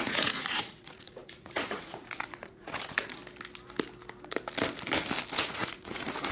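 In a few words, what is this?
plastic wrap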